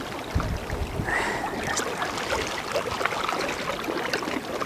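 Shallow sea water lapping and trickling among rocks, a steady wash with scattered small clicks.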